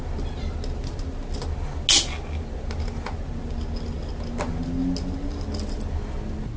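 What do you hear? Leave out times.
Sharp metal clinks: four loud ones and a fainter one.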